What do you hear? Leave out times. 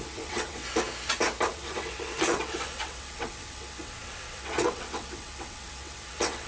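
Scattered light clicks and knocks of hands fitting parts on an RC biplane's wing and strut.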